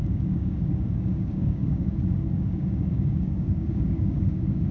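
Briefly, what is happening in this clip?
Steady low rumble of a Boeing 747-8's GEnx engines and airflow, heard inside the passenger cabin during the climb after takeoff.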